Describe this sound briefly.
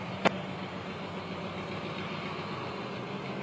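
Diesel switcher locomotive's engine running steadily with a low drone as it pulls a string of auto-rack cars.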